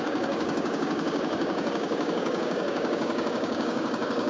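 Single-cylinder diesel engine of a VST Shakti 130 DI power tiller running steadily, with a rapid, even knock from its firing strokes.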